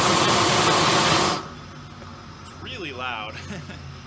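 Harbor Freight propane torch on full turbo trigger: a loud, steady rushing blast of propane flame, like a jet afterburner, that cuts off suddenly about one and a half seconds in when the trigger is released.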